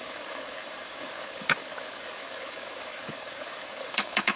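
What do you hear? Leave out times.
Hammer driving nails into thick wooden blocks: five runs of rapid, evenly spaced strikes, separated by short pauses, with a few single taps between them.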